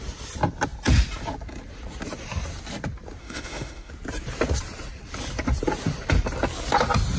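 Plastic center console side trim panel of a Lexus IS being pulled off by hand: a few sharp snaps as its retaining clips pop loose, the loudest about a second in and another near the end, with lighter clicks and plastic handling rattle between them.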